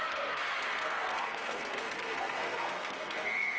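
Spectators clapping in a large hall during a kendo bout, with a drawn-out shout at the start, likely a fencer's kiai. A steady high tone begins near the end.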